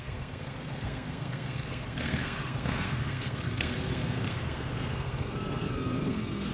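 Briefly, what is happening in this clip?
Enduro dirt-bike engines idling in a queue, the engine sound swelling and easing off now and then, with voices in between.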